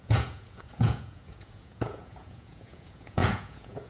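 A basketball bouncing on the driveway: four separate hard thuds, the third fainter.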